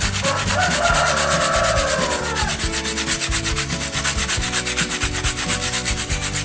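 Sandpaper (120 grit) rubbed by hand over a foam fishing-float body on a fibre rod: rapid, even rubbing strokes that stop shortly before the end.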